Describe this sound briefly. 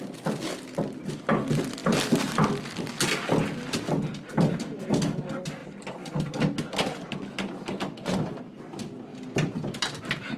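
German shepherd moving about restlessly near a door, with many short clicks and knocks throughout.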